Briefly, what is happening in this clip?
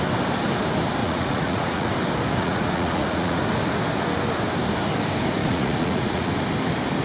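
Muddy flash-flood water from a hill torrent rushing past in a steady, unbroken noise of churning flow.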